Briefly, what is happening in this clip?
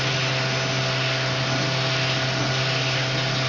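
Vacuum cleaner running steadily with a strong, even hum while its nozzle is drawn through a long-haired cat's fur, the hiss shifting a little as it is moved.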